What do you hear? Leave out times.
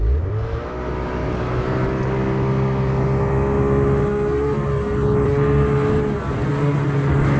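Snowmobile engine under hard throttle while hauling a heavily loaded cargo sled up a snowy slope.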